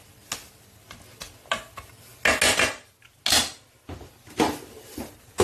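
A wooden spoon knocking against the metal inner pot of an electric multicooker, with faint clicks at first and sharp clatters about two and a half and three and a half seconds in. Near the end comes a louder clatter as the cooker's lid is fitted on.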